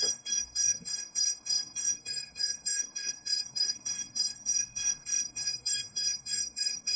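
Tyro129 quadcopter beeping steadily and rapidly, about three short high beeps a second, because its throttle is not calibrated yet.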